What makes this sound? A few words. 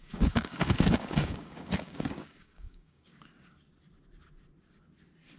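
knife scraping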